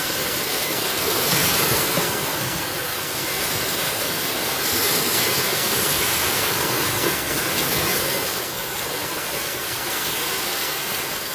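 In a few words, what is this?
ocean waves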